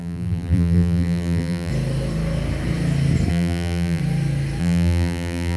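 A motor engine running, a steady low hum that gets louder about half a second in, with a faint whine slowly rising in pitch.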